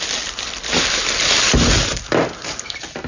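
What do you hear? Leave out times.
Thin plastic bag and plastic wrapping crinkling as they are pulled off and peeled away from a floodlight camera, with a few dull knocks of the unit being handled on a table.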